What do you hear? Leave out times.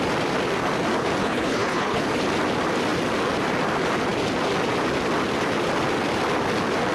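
Steady rushing road and wind noise from a car driving at highway speed, an even hiss without engine tones or knocks.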